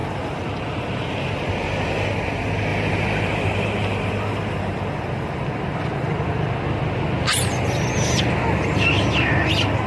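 Steady low engine hum of a motor vehicle running nearby. A single sharp, high squeal comes about seven and a half seconds in, and a few brief high chirps follow near the end.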